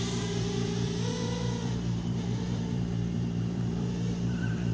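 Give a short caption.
Camera drone's motors and propellers humming steadily in flight, the pitch rising and falling a little as it flies out over the water.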